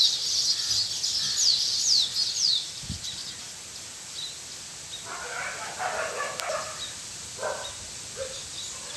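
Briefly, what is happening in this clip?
Baya weavers chattering at their colony of hanging nests.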